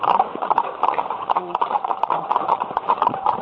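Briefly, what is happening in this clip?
A pair of carriage horses trotting on asphalt, their shod hooves clip-clopping in a steady, fast rhythm.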